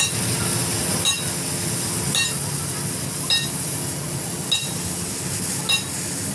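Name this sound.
hammer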